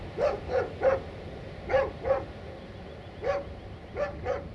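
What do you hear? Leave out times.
A dog barking: about nine short barks in bursts of one to three, over a faint steady background hiss.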